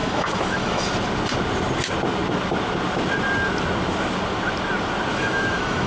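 Steady outdoor background noise with a handful of short, sharp clicks and knocks in the first three seconds.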